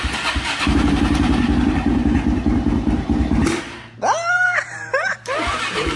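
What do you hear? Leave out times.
Suzuki ATV engine being cranked over after its clogged fuel tank and filter were cleaned.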